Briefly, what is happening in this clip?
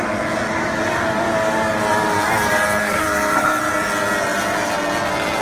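Several 50 hp outboard engines, mostly Yamaha, on tunnel-hull race boats running flat out.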